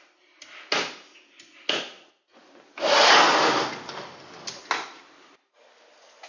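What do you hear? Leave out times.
Small magnetic balls clicking and clacking in irregular sharp clicks as blocks of them are snapped together and set down.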